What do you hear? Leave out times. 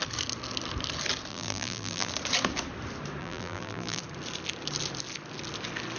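Packing tape being ripped off a cardboard box and the cardboard flaps pulled open, making irregular crackling and crinkling.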